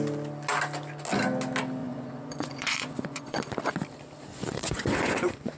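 Acoustic guitar chord ringing out and fading, then handling noise: a run of sharp clicks, knocks and rustling as the camera is picked up and moved.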